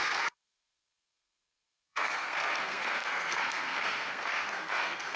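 Applause from the deputies in a parliament chamber. About half a second in, the sound cuts out to complete silence for about a second and a half, then the applause resumes.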